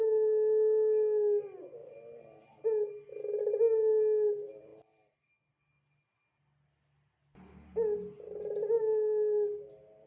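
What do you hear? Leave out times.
Barbary dove (puter) cooing over and over.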